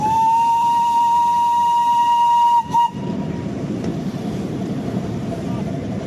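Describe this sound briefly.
Miniature steam locomotive's whistle.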